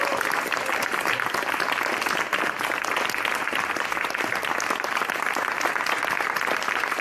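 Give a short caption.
Audience applause.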